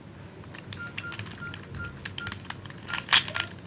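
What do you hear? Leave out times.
Stickerless 3x3 Rubik's cube being turned by hand: its plastic layers click and clack in quick flurries of turns, with short pauses between flurries.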